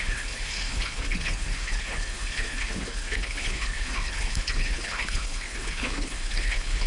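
Low steady rumble of wind and sea around a small drifting boat, with faint scattered ticks and, a little way in, a faint thin steady tone lasting about a second and a half.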